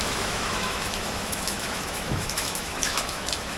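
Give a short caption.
A river rushing steadily, heard as an even hiss of water.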